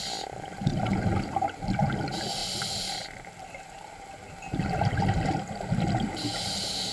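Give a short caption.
A diver breathing underwater.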